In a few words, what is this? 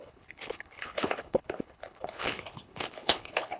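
paper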